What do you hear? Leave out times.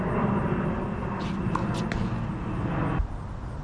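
Tennis ball struck by rackets and bouncing on a hard court.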